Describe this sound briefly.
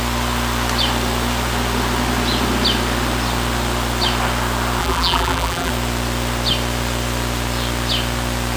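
A small bird calling.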